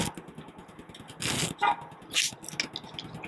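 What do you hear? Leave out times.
Close-up mouth sounds of a person eating dumplings: wet chewing and smacking.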